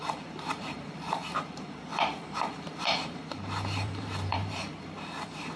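Kitchen knife slicing garlic cloves on a wooden cutting board: irregular sharp knocks of the blade hitting the board, loudest about one and a half and two and a half seconds in.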